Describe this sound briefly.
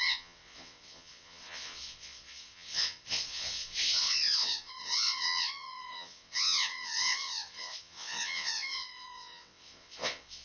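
A rubber squeaky dog toy being chewed by a Yorkshire terrier, squeaking over and over.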